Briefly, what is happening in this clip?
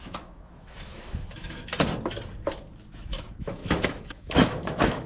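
Tin snips cutting and bending rusty corrugated metal roofing: a long run of sharp, irregular clicks and knocks as the sheet metal is cut and worked.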